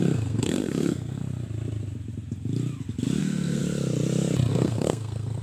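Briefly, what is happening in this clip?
Dirt bike engine revving up and down.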